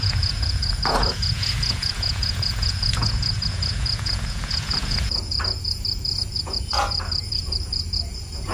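A cricket chirping steadily at night, about five high chirps a second, with a few faint clicks and scrapes now and then.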